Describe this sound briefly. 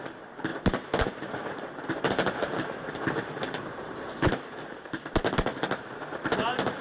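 Fireworks and firecrackers going off without a break.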